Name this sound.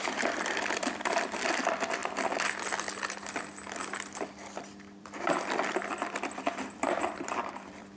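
packaging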